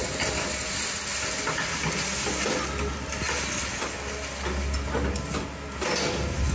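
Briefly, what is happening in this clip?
A heavy earth-moving machine at work, its engine running steadily under four sharp clanks.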